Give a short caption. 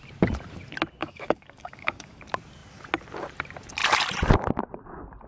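Water sloshing and splashing beside a kayak hull, with scattered knocks and clicks, as a spotted bass is held in the water and released.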